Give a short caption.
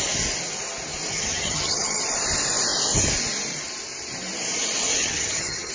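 A Dyson DC59 Motorhead cordless stick vacuum running.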